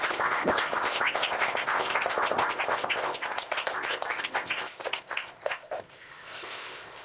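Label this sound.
audience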